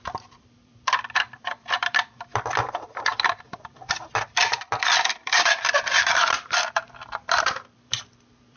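Handling noise from a polymer AR-15 magazine and its small parts: a run of clicks, rattles and scrapes, busiest in the middle.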